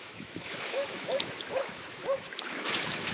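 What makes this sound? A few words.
sea waves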